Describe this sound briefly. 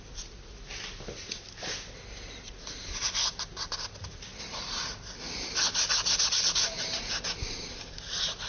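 The nozzle of a tube of neoprene contact glue scraping and rubbing across a sandal's insole as the glue is squeezed out and spread, with irregular scratching and handling noises.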